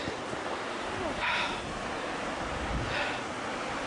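Steady rushing wind noise on the microphone, with a couple of brief louder puffs about one and a half seconds in and again near the end.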